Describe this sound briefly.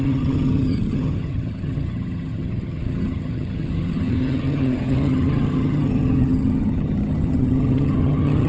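BMW motorcycle engine pulling away and accelerating through the gears.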